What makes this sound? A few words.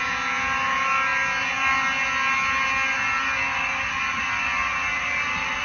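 fire alarm horn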